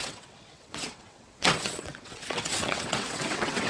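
A crinkly bag rustling and crackling as hands rummage through it, with a couple of short rustles at first and then continuous crinkling from about one and a half seconds in.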